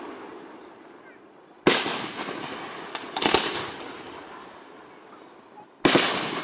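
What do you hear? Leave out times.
Aerial firework shells bursting.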